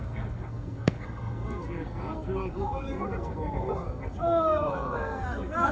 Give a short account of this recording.
Russian boule is a rougher version of the French game, with more contestants, longer distances to throw and more jumping while doing so. Big dogs play in the background